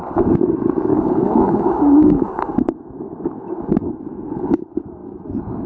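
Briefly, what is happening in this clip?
River water heard through a submerged camera: a muffled rushing and gurgling.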